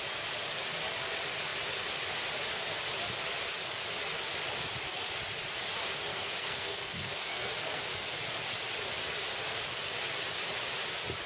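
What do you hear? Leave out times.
Stream water rushing, a steady even hiss that holds throughout.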